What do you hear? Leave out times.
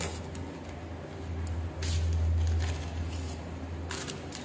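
Clear plastic packaging crinkling and rustling in irregular bursts as it is handled and torn open to take out a novelty shocking pen.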